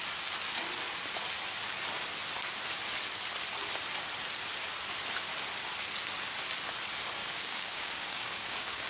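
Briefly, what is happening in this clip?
Steady rain falling on leaves and plants: an even hiss with a few sharper single drop hits now and then.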